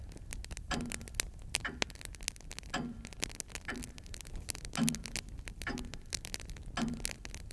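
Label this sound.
clock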